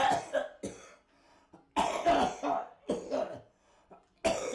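An elderly man coughing and hacking hard in four fits, the loudest about two seconds in: he is choking after swallowing an apple core.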